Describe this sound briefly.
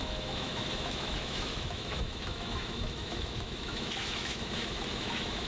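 A small engine running steadily at a constant speed: the water pump supplying the fire hose.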